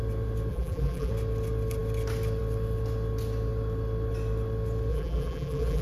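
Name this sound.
potter's wheel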